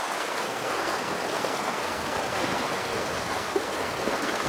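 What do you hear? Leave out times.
Fast river current rushing and splashing steadily around a wading angler's legs, with a few short sharp clicks.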